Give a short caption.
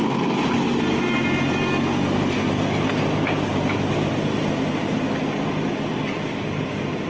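JCB 3DX backhoe loader's diesel engine running at work, its note shifting a little as it is loaded.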